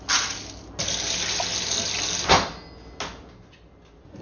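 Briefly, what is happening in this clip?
Kitchen sounds: a clatter of knocks and clinks.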